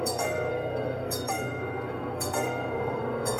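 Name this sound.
level crossing bell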